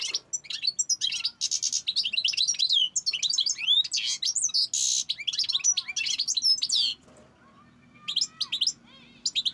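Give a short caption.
Caged finch singing.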